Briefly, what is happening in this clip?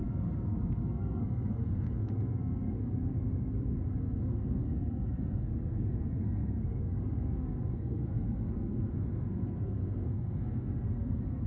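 Airbus A321-200 twin jet engines heard from the cabin, spooling up to takeoff thrust.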